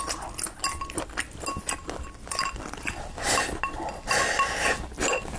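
Chopsticks clicking and scraping against a ceramic rice bowl as rice is shoveled into the mouth, a quick run of clinks, some ringing briefly, with eating noises in between.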